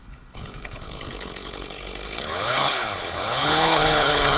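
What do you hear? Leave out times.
Echo CS-271T top-handle two-stroke chainsaw cutting through red maple limbs.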